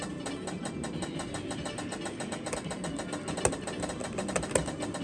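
Rapid, even ticking from the prize wheel on top of a fruit machine as it spins in its 'Spin To A Win' feature, with two louder clicks a little past the middle.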